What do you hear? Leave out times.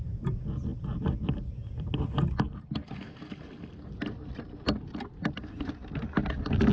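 Irregular knocks and clatter over a low rumble.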